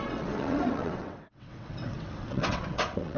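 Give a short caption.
Workshop clatter of metal against metal.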